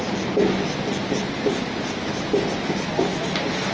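Marker pen on a whiteboard as block capital letters are written: several short separate strokes with pauses between them.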